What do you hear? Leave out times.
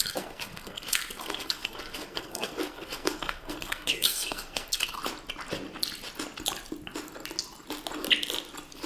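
Two people biting into and chewing sweet red grapes close to the microphone, ASMR-style, as a dense, irregular run of short clicks.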